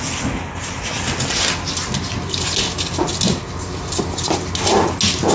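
Yorkshire terrier puppy mouthing and pawing at a floor vent grille: a scattered run of small sharp clicks and scrapes, loudest about four and a half seconds in.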